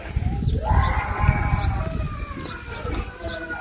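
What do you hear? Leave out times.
A dog whining in long, high, slightly falling cries.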